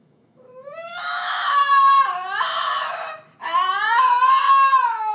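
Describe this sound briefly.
Small long-haired dog howling: two long howls.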